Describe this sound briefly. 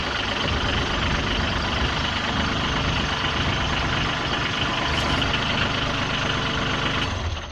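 Branson compact tractor's engine running steadily while the tractor is reversed slowly.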